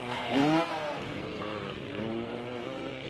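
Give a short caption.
Dirt bike engines revving hard on a motocross track, their pitch climbing and falling as the riders work the throttle.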